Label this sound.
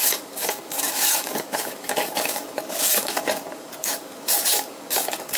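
knife cutting paper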